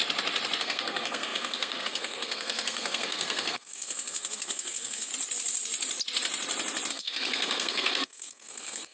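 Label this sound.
toy digger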